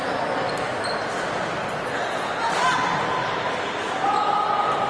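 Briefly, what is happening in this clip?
Background chatter of many voices in an echoing sports hall, with sharp clicks of badminton rackets striking the shuttlecock during play.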